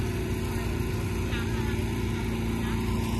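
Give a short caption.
Steady hum of a generator engine, such as food trucks run, holding one even speed throughout, with indistinct crowd chatter over it.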